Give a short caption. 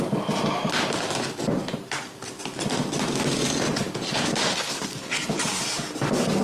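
Small scissors slitting the packing tape on a cardboard box.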